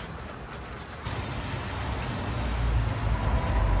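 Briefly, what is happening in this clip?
Soft detailing brush scrubbing foam-covered car trim, a wet scratchy rubbing of bristles on soapy panels.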